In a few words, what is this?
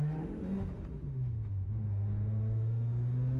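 car engine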